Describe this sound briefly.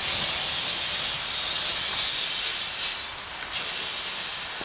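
Krupp-built fireless steam locomotive moving slowly past, with a loud hiss of exhaust steam over the rumble and clatter of its wheels and running gear on the rails.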